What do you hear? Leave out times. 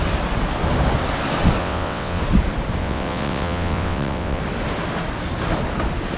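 Small surf washing onto a sandy, rocky shore, with wind buffeting the microphone as a steady low rumble.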